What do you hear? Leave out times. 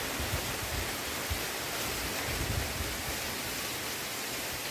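Wind buffeting the microphone in uneven low gusts over a steady outdoor hiss.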